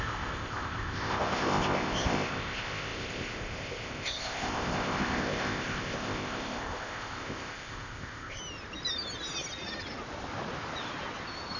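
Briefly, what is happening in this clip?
Ocean surf.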